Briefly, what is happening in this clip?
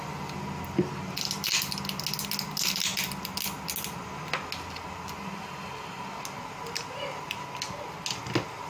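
Scattered small clicks and taps of hands handling an opened Vivo Y91 smartphone and its parts, over a steady background hum.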